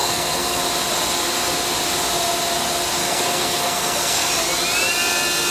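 Daewoo DMV 3016 vertical machining center's spindle running at high speed, about 6,500 rpm, with a steady mechanical whine. About four and a half seconds in, a higher whine rises briefly and then holds.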